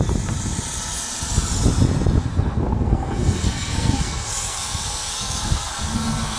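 Gusty wind buffeting the microphone: a rough, uneven low rumble with a steady hiss over it, the hiss easing briefly about three seconds in.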